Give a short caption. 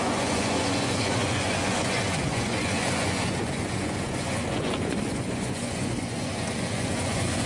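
Engines of classic muscle cars driving slowly past.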